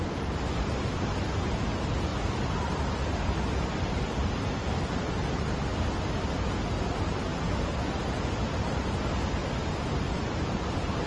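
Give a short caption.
Steady, loud rush of pumped water pouring over the ride surface of an indoor sheet-wave surf machine, without a break.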